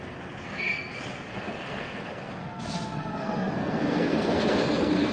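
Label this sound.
roller coaster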